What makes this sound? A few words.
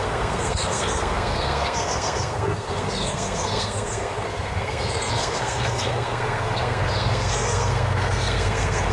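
sparrow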